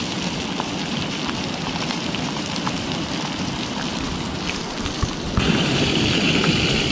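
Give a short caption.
Trout fillets frying skin-side down in butter in a steel pan on a gas camp stove: a steady sizzle.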